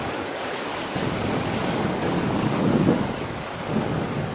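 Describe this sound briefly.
Wind buffeting the microphone in gusts over a steady rush of wind and sea.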